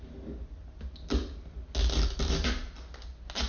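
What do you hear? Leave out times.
Hands handling a small plastic L.O.L. Surprise ball and peeling its wrapping.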